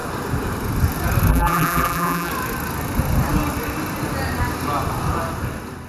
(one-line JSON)
{"title": "Avenue du Mont-Royal E, Montréal, QC, Canada - Busy street, skater and chatter", "date": "2021-08-18 20:10:00", "description": "Mont Royal ave, Zoom MH-6 and Nw-410 Stereo XY", "latitude": "45.53", "longitude": "-73.58", "altitude": "51", "timezone": "America/Toronto"}